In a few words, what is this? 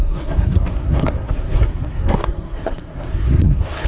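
footsteps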